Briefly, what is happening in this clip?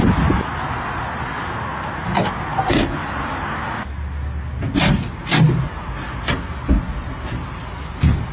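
About a dozen sharp clunks and knocks from the metal doors, panels and bench seats of an old utility vehicle's body.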